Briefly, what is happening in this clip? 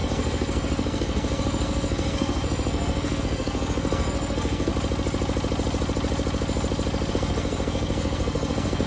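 Large table circular saw running steadily as it rips a teak log lengthwise, a continuous machine drone with the blade cutting through the wood.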